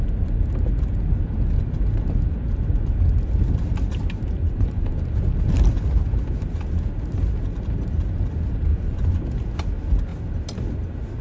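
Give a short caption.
A car driving over a rough, rutted, icy snow-covered road, heard from inside the car: a steady low rumble of tyres and suspension with scattered short knocks and rattles as the car jolts over the bad surface.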